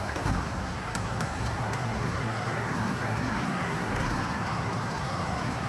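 Steady outdoor background: an even hiss with a low hum that swells slightly in the middle, and a quick run of faint high chirps partway through.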